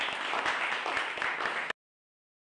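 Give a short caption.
Audience applauding after a lecture, a dense patter of many hands clapping.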